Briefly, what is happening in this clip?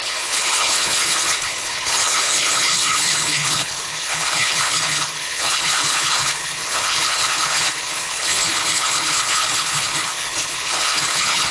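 Small high-speed rotary tool with a sanding drum grinding casting flaws out of an aluminium cylinder head's exhaust port, a steady whine that wavers as it bears on the metal.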